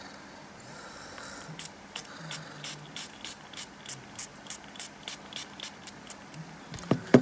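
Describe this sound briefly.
Glass perfume spray bottle being pumped repeatedly, a quick series of short spritzes.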